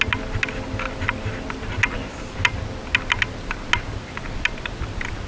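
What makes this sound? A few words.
clicking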